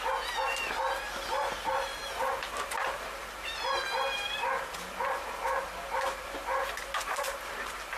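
A dog barking faintly and steadily, about three barks a second without a break, with small birds chirping over it. A single sharp knock about three seconds in is the loudest sound.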